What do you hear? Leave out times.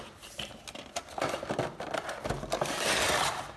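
Cardboard box and clear plastic insert being handled as a Funko Pop box is opened.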